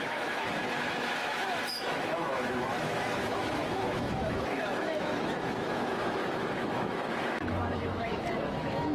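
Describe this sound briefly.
An open-sided parking tram rolling along, its motor and road noise running steadily under the chatter of riders.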